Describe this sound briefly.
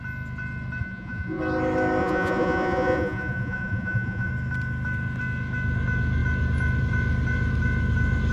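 Kansas City Southern diesel locomotive sounding its multi-tone air horn in the grade-crossing pattern (long, long, short, long) as it approaches a crossing. A crossing signal bell rings throughout, and the engine's rumble grows steadily louder as the train nears.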